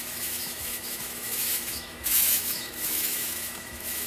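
Plastic bags rustling and crinkling as they are wrapped and tucked around a bicycle's fork and handlebar stem as masking, with louder rustles about two and three seconds in.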